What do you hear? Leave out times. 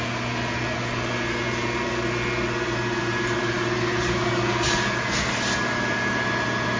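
A steady low mechanical hum, like a running fan or motor.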